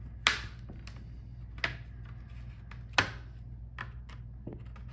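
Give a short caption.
Plastic pry tool scraping along the seam of an HP Pavilion x360 laptop's bottom case and popping its retaining clips loose, heard as scattered sharp clicks and snaps with stretches of scraping in between, over a steady low hum.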